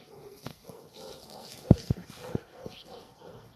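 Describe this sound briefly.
Small wood fire crackling under a pot of milk.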